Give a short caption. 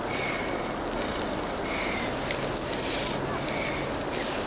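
Dry grass crackling and rustling as it is cut and gathered by hand, with frequent sharp snaps of breaking stems.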